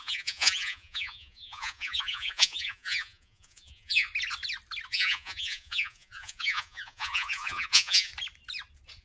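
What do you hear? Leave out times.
Budgerigars chattering: quick runs of short chirps and warbles that come in bursts, with a few low thumps in between.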